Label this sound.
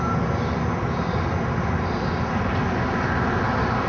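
engine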